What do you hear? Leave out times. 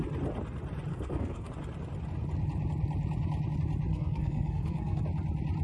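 Engine of a motorized wooden pirogue running steadily under way, heard from on board.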